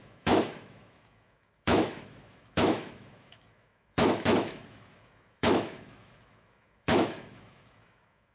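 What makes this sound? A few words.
rifle gunfire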